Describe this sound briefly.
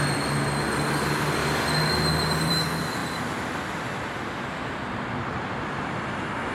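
Street traffic: cars passing one after another, their noise swelling and fading.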